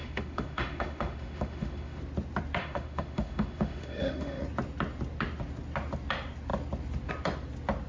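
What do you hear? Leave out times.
Wooden spatula chopping and breaking up raw ground beef in a nonstick frying pan.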